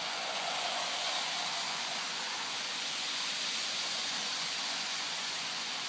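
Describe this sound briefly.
N scale model train running on its track: a steady rushing whir of small wheels on rail and its motor.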